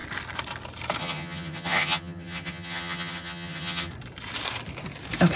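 Thin heat-transfer foil being peeled off foiled cardstock and handled, a crinkling, tearing rustle of metallic film that comes in stretches.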